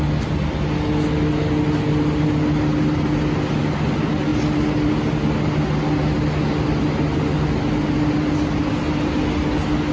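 A steady mechanical hum with a few low tones held throughout.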